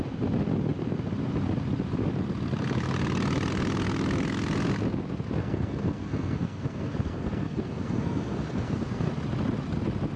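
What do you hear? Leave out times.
A 2007 Harley-Davidson Dyna Super Glide Custom's 1584 cc V-twin, through a Vance & Hines aftermarket exhaust, runs steadily at road speed, heard from the rider's seat. Three spells of added hiss come and go.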